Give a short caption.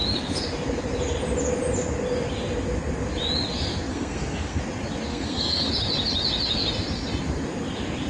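Small birds singing faintly.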